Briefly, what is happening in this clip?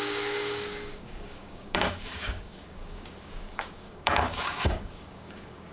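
Power-tool work on plywood: two short bursts of tool noise.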